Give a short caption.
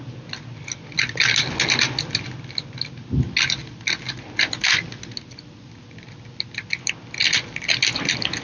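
A 3x3 speedcube being turned by hand.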